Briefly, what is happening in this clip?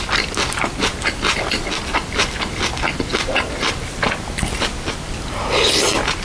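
Close-miked chewing of a mouthful of lettuce wrap with pork bulgogi: many quick crisp crunches of the lettuce leaves and wet mouth sounds.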